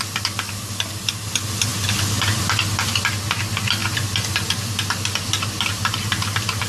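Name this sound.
spoon in bowl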